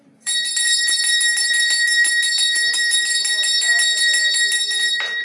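Puja hand bell rung rapidly and steadily, several strikes a second, with a bright, sustained ring. It starts about half a second in and stops abruptly near the end.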